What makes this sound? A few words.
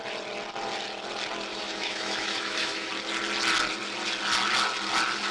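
powerboat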